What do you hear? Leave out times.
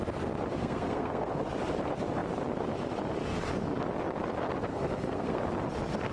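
Wind rushing over the microphone on a moving motorcycle, mixed with the motorcycle's engine and road noise.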